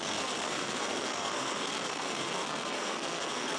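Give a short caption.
Weedhopper ultralight's two-stroke engine and pusher propeller running at a steady power setting in flight, heard as a constant drone mixed with a dense rush of noise, with no change in pitch or level.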